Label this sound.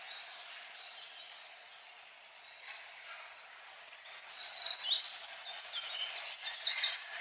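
bird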